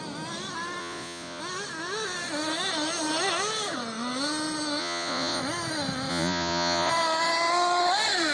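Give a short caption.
Radio-controlled buggy's motor revving up and down as it laps a dirt track, its pitch rising and falling with the throttle.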